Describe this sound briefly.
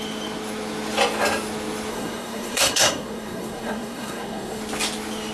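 Stick (arc) welding of small steel pieces on a steel workbench: short spells of crackling arc with metallic clicks and taps in between, over a steady low hum.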